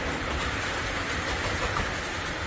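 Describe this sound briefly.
Postwar Lionel O gauge locomotive with a Pullmor motor running on three-rail track.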